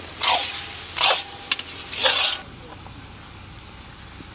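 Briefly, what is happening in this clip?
A metal ladle scraping and stirring onion-tomato masala in a large iron kadai over a wood fire, with the masala sizzling in the oil.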